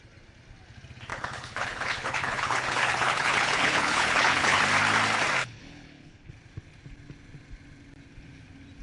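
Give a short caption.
Bera BR200 motorcycle engine running.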